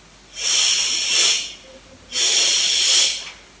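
A woman breathing out forcefully twice, each breath about a second long with a short pause between, exhaling with the effort of an abdominal exercise.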